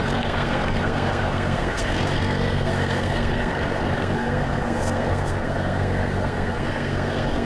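An engine running steadily at one pitch, an even low drone, with a few faint clicks over it.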